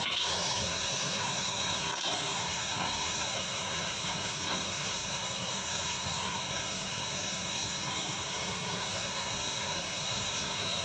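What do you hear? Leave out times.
Hydraulic excavator and dump truck diesel engines running steadily as the excavator works.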